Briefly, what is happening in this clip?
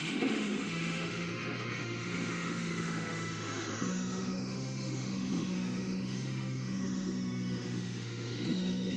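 A 1/6-scale RC M3 half-track model driving over dry leaf litter.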